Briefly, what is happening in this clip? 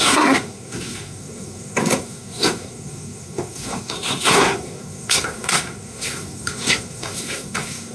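A kitchen knife chopping an onion on a tray.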